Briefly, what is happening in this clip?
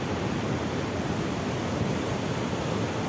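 Waterfall cascade, whitewater rushing over rock close by: a loud, steady rush of water with no pauses.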